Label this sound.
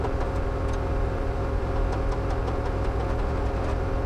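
reciprocating saw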